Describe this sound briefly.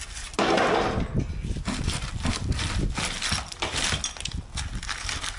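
Old brickwork and hard 3-to-1 sand-and-cement mortar being broken out with a steel bar and by hand: irregular knocks, scrapes and clinks as bricks and rubble are levered loose and dropped.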